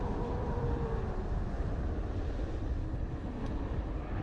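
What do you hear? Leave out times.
Wind buffeting on an uncovered handlebar camera microphone while riding a Bafang M620 mid-drive e-bike on full pedal assist. Under it, the freshly greased motor gives a faint whine that rises and falls with speed.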